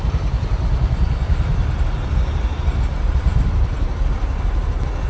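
Roadside street noise dominated by a steady low rumble, with no voices.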